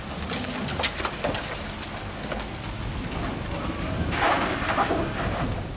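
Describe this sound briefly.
Suzuki 4x4s crawling slowly down an overgrown dirt track.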